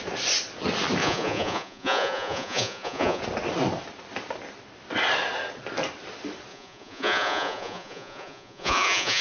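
A man's forceful, breathy mouth sounds and exhalations in short bursts, made as part of a qigong routine. The loudest comes as two sharp blasts near the end.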